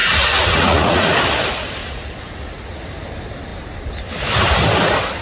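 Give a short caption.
Waves washing in against the shore, two swells of surf that build and fade.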